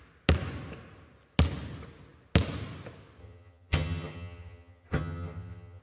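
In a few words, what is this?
thud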